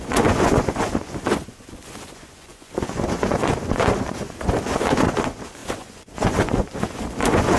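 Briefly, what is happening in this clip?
A cloth flag flapping and snapping in the wind. It comes in four gusts, each a quick run of flaps, with short lulls between.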